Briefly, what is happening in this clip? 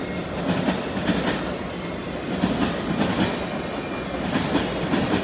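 Passenger train cars rolling steadily past close by, with steel wheels clicking over the rail joints in repeated clusters over a continuous rumble.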